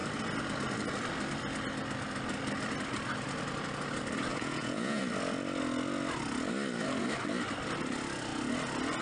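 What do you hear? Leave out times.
Dirt bike engine running as the bike picks its way over rocky ground, the throttle rising and falling.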